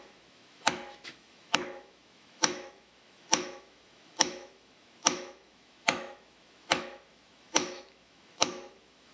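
Copper mallet striking the seized shaft and pinion of a Victorian radial drilling machine: twelve even blows, a little under one a second, each with a short metallic ring. The rusted-in shaft is being knocked loose.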